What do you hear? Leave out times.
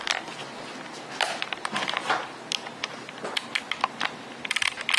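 Scattered clicks and knocks from handling as the camera is carried.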